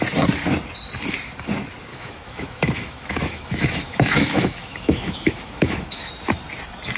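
Irregular sharp knocks and taps, about a dozen spread unevenly, with two short high chirps, about half a second in and near the end.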